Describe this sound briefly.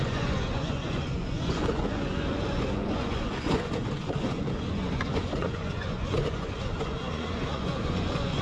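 Dirt bikes running through an off-road race: steady motor and riding noise.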